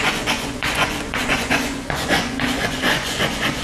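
Chalk writing on a chalkboard: a faint, irregular run of short taps and scratches as words are written stroke by stroke.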